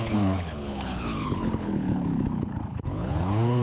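Trial motorcycle engine blipped quickly up and down in pitch, then running lower with scattered light knocks as the bike works over rock. Another sharp rev comes near the end.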